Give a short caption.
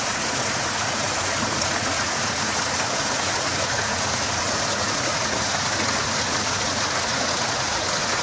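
Small waterfall spilling over rocks into a shallow pool: a steady, continuous hiss and splash of falling water. A faint low hum comes and goes underneath.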